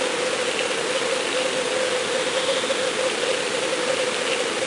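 Underwater sound picked up by a fishing camera in its sealed housing on the surf bottom: a steady hiss with a constant hum and a few faint ticks.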